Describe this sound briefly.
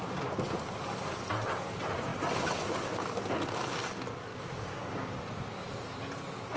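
Cat 329E excavator's diesel engine running steadily while its bucket digs into and drags through broken concrete rubble. There are repeated crashes and scrapes of concrete chunks.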